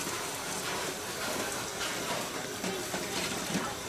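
Tap water running steadily into a stainless steel sink, with a sponge rubbing over a crab's shell now and then.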